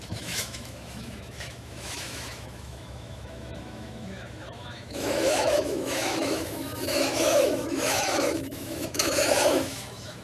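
A tool is dragged in several rubbing strokes across the wet acrylic paint on a stretched canvas, swiping the poured paint into a new pattern. The strokes start about halfway through and last about five seconds.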